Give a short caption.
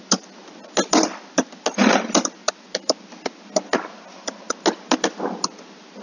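Typing on a computer keyboard: quick, irregular runs of key clicks with short pauses between words, ending in a louder, duller knock.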